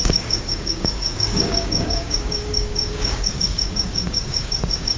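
A cricket chirping steadily and faintly: a high, even pulse repeating about seven times a second, with a few soft clicks.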